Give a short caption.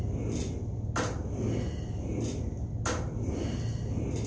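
A person doing crunches on a Total Gym.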